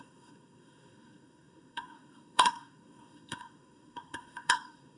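Scattered light clicks and knocks of a 3D-printed plastic balancing cone being fitted into the centre hole of an alloy wheel. The two louder knocks come about two and a half seconds in and near the end.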